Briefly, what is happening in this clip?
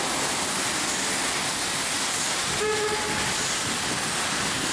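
Steady street-traffic noise with a dense hiss.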